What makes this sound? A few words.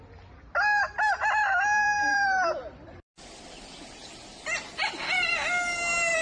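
rooster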